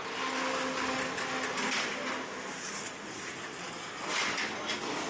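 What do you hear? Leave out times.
Railway coal wagons being shunted into a wagon tippler: a steady rumble of rail and machinery noise, broken by four sharp metallic clanks spread through.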